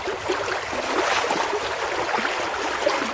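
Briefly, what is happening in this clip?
Shallow river water flowing and burbling steadily.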